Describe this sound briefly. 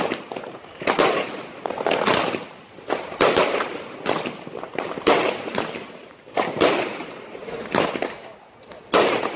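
Aerial fireworks.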